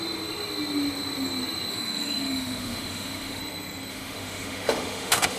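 Stadler FLIRT electric multiple unit approaching, its motor whine falling steadily in pitch as it slows, over the rumble of the wheels on the rails. A few sharp clacks come near the end.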